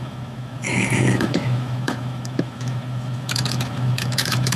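Typing on a computer keyboard: scattered keystrokes and clicks in the first half, then a quick run of keystrokes from about three and a half seconds in. A brief hiss comes about a second in, over a low steady hum.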